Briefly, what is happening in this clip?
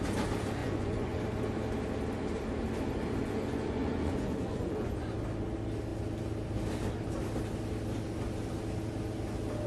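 Scania K280UB bus's rear-mounted diesel engine and drivetrain running steadily under way, heard from inside the passenger saloon over road noise.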